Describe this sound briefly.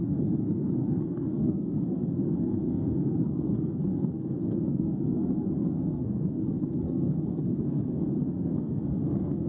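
Steady low rush of jet engine and airflow noise heard inside a Boeing 737's cabin as it climbs out after takeoff.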